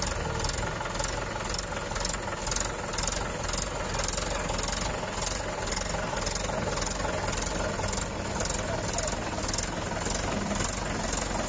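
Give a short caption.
Diesel engine idling steadily.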